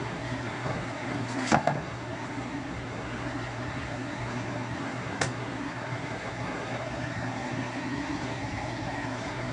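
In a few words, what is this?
boiling liquid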